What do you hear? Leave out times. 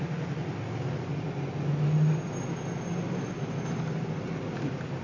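Interior of a London double-decker bus's upper deck while it drives.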